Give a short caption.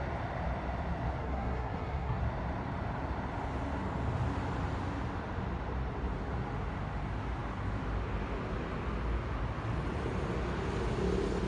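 Hitachi-built Red Line electric commuter train running past on an elevated concrete viaduct.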